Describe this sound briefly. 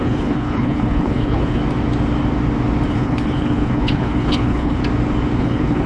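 Steady low hum of workshop machinery, with a few faint metallic clicks from a ratchet snugging up brake caliper bracket bolts.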